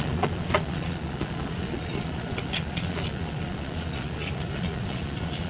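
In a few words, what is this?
brush scrubbing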